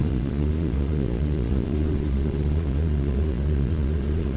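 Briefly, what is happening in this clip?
Twin Pratt & Whitney PT6A turboprop engines and propellers of a King Air A100 droning in the cockpit, a steady multi-tone hum over a low rumble.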